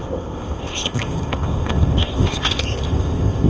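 Handling noise of a body-worn camera rubbing against a shirt, with wind on the microphone and a few sharp knocks.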